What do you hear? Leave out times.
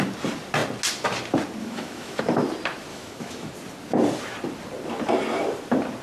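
Scattered small knocks, taps and clicks of people handling things at a meeting table.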